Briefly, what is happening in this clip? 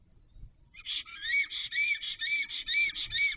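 Black stork calling on its nest.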